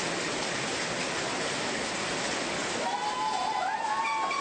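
Crowd cheering, a steady dense roar, as a gymnastics team holds its final pose. About three seconds in, a wavering high-pitched tone joins the cheering.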